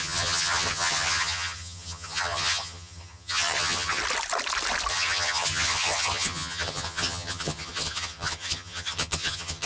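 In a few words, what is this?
kayak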